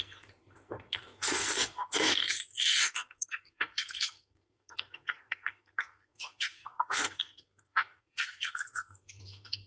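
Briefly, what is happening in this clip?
Close-miked eating sounds: wet chewing and small crunches in irregular clusters, with short pauses between bites.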